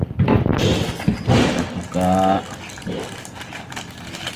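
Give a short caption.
Plastic courier mailer bag crinkling and tearing as it is pulled open by hand.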